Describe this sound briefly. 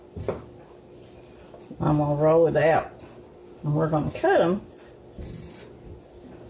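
Hands folding and pressing soft biscuit dough on a floured board, mostly faint.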